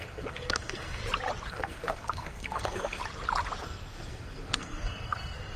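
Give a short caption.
Water splashing and sloshing as a hooked fish is reeled in through shallow creek water and lifted out, with many short clicks and splashes scattered throughout.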